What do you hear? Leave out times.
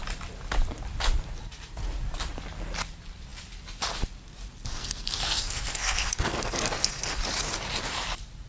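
Scuffling on a tiled floor: shoes shuffling and scraping, with scattered knocks and thuds.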